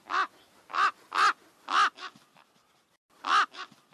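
Crow cawing: a run of short harsh caws in the first two seconds, a pause, then two more near the end before it cuts off abruptly.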